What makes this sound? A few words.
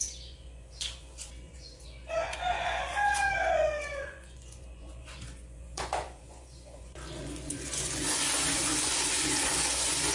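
food mixing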